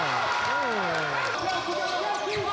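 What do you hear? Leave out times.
Live basketball game sound in a gym.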